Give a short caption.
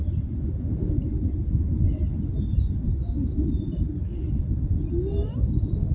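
Outdoor ambience: a steady low rumble with small birds chirping and tweeting now and then throughout.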